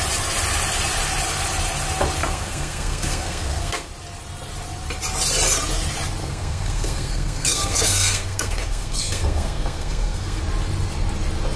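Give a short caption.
A steel ladle stirring and scraping in a pressure cooker as cooked kidney beans are tipped into spiced masala sizzling in oil, with the ladle clinking against the pot now and then.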